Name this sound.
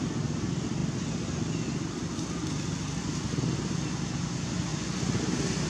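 traffic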